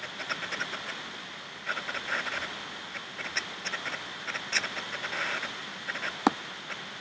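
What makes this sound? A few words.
mouse click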